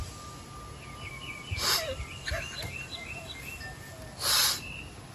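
Small birds chirping in quick repeated series of short high notes, over the sniffs and shaky breaths of a person crying, with two louder breathy sniffs about two seconds in and near the end.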